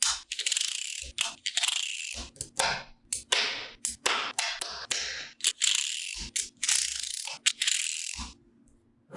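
Small magnetic balls clicking and rattling as rows of them snap down onto a stack of balls, in quick runs of dense clicks about a second long, with a quieter stretch near the end.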